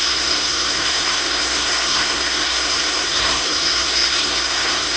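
Handheld electric mixer running steadily with an even motor whine, its beaters whipping a pot of mashed potatoes.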